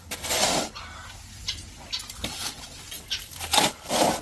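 Chickens clucking, with two short, noisy bursts, one near the start and one about four seconds in.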